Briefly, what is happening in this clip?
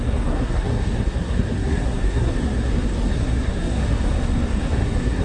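Twin electric motors and propellers of a MyTwinDream FPV plane running at a steady cruise: a constant whine that barely changes pitch, over wind rushing across the onboard microphone.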